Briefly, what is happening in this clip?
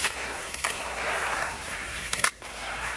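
Hands squeezing and kneading a thick wet mud slurry in a plastic tub.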